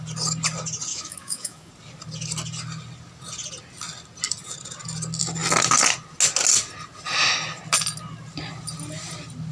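Large tailoring scissors cutting through cotton blouse fabric in short snips, with the cloth rustling as it is handled. About six seconds in comes a louder stretch of rustling with a few sharp metallic clicks.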